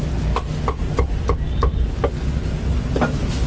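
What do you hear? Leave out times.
Meat cleaver chopping roasted red pork on a round wooden chopping block.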